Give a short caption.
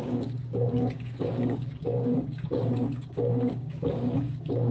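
Consul 16 kg top-load washing machine agitating a full load of bedding in deep water.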